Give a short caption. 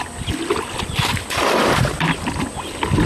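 A fish thrashing in shallow water, splashing in irregular bursts.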